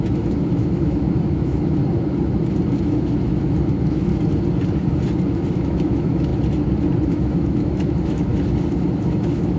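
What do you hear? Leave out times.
Steady low drone inside a jet airliner's cabin as its engines run at ground idle before departure.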